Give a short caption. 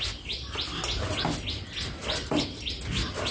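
Small birds chirping.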